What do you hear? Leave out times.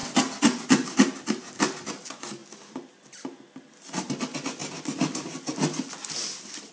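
Scissor blade stabbed into the top of a cardboard box and sawn through it: a sharp crack as it punctures.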